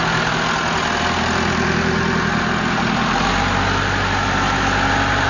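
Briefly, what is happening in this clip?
Massey Ferguson 168 tractor's four-cylinder Perkins diesel engine running steadily.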